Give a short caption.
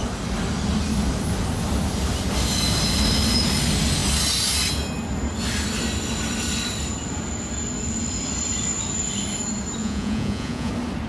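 Double-stack intermodal container cars rolling past at close range with a steady rumble. High-pitched wheel squeal rises and fades several times.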